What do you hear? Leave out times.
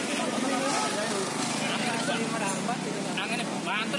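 Many bystanders' voices talking and calling out over one another, with street traffic noise underneath.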